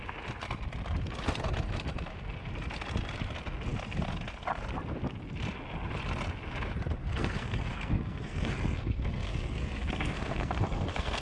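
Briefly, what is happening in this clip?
Wind buffeting the camera microphone over the rumble of a mountain bike riding fast down a dirt trail, with frequent sharp knocks and rattles as the bike goes over bumps.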